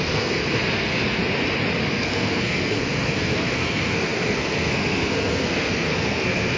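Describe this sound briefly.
Floodwater from a burst dam rushing and surging in a muddy torrent, a steady loud rush of water.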